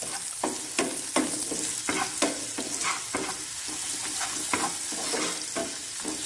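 Sliced onions and green chillies sizzling in oil in a frying pan, stirred with a spatula that scrapes and knocks against the pan every half second or so.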